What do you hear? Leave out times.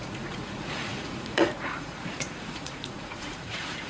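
Kitchen utensils and cookware clinking and knocking against ceramic dishes and a pot: a handful of separate short strikes spread out, with quiet between.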